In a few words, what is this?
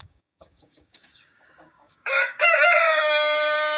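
rooster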